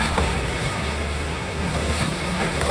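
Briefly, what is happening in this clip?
Tracked demolition excavator's diesel engine running steadily under load.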